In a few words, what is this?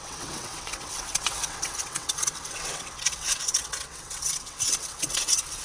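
keys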